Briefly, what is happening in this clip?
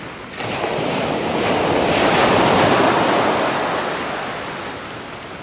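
Ocean surf.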